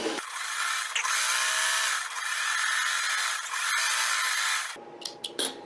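Singer 401A sewing machine running at a steady speed, stitching a side seam. It eases off briefly about two seconds in and stops about five seconds in.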